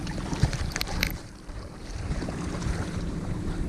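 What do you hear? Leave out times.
Wind buffeting a body-worn camera's microphone.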